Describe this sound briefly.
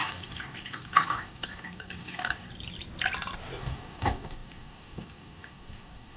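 Kitchen handling sounds of dishes and utensils.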